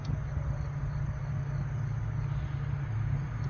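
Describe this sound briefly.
Korail 4400-class diesel locomotive running at full throttle (notch 8) while still some distance off, heard as a steady low engine drone that grows slightly louder as it approaches.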